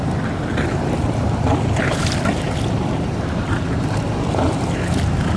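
Wind rumbling steadily on the microphone over water slapping and splashing against the hull of a small boat on open harbour water.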